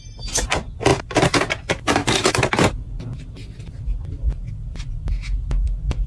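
ASMR handling sounds of hands putting away small accessories: a quick run of clicks, taps and rustles from about a half to two and a half seconds in, ending in a sharp knock, then fainter light taps as small jewelry is set into a velvet tray.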